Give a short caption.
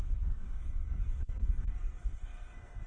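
Electric-powered Vario Dauphine AS 365 scale model helicopter in flight: rotor noise with a steady motor whine.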